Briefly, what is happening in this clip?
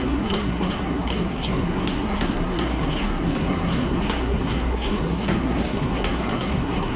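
Kinetic drawing machine running: a swinging marker ticks against the paper in a rapid, even rhythm over a steady mechanical hum.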